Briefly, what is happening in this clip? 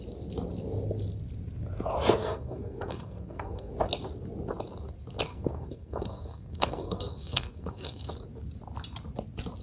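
Close-miked chewing and mouth sounds of a person eating rice with fish curry by hand, with many short wet clicks and smacks.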